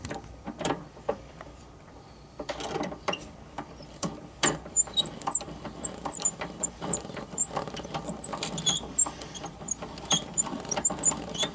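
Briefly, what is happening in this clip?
Hand-cranked Mutoscope running its reel of photo cards: a fast patter of clicks as the cards flick past the stop, with short high squeaks repeating at a steady pace.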